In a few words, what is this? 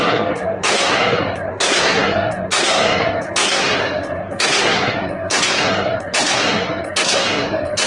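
rifle gunshots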